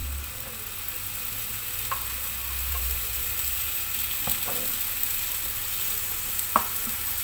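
Belgian waffle batter sizzling and steaming inside a closed Sage Smart Waffle Maker Pro as it cooks: a faint hiss that grows slowly louder, with a few small pops.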